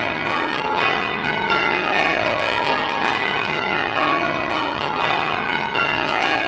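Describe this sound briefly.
Church tower bells being rung full-circle by a band pulling the ropes, in a change-ringing sequence. The bells strike one after another in repeating rows that step down in pitch from the highest bell to the lowest.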